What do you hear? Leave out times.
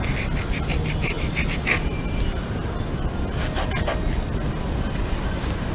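A small knife sawing and cutting through the suede upper of an Adidas Spezial sneaker.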